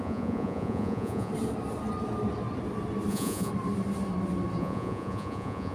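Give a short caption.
Transperth B-series electric multiple unit heard from inside the carriage: steady running rumble with a motor whine that slowly falls in pitch as the train slows.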